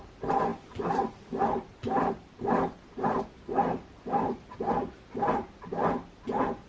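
Stepper motor of a 6040 CNC engraver driving its X axis back and forth in short moves, about two a second, each move a brief pitched whine that swells and fades; the moves stop near the end. The axis runs without the clickety click of play, its linear bearings freshly tensioned with their adjustment screws.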